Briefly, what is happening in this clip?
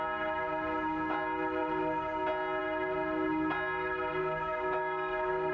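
A single large bronze church bell, the 1,543 kg Rincker-cast "Reformationsglocke" tuned to E-flat (es′), swinging and tolling with regular strokes. Each stroke renews a long, sustained ring with a deep hum under it.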